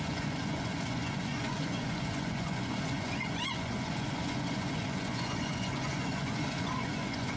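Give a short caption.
Sliced shallots deep-frying in a pot of oil at a vigorous boil, a steady bubbling sizzle.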